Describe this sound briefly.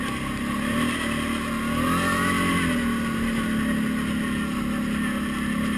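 Quadzilla X8 quad bike's V-twin engine running under way.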